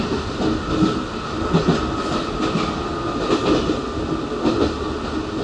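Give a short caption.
Commuter train running, heard inside the passenger car.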